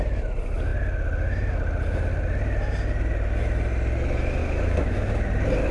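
Harley-Davidson Pan America 1250's V-twin engine running steadily under load as the bike ploughs through deep sand. A thin high whine wavers up and down in pitch over it.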